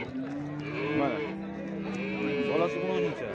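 Cattle lowing in long, drawn-out calls, over people talking.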